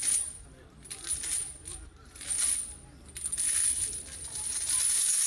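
Iron chains on a captive elephant's legs and back clinking and jingling as the elephant shifts and sways, in bursts about once a second that run together into a longer rattle near the end.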